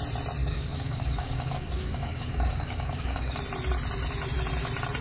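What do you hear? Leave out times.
Stovetop pressure cooker at full pressure, hissing steadily as steam escapes from its weighted valve.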